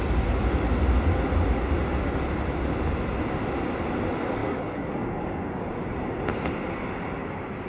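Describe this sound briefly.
Seoul Metro Line 3 train passing through an underground station without stopping, heard from the platform behind screen doors: a heavy, steady rumble of wheels on track.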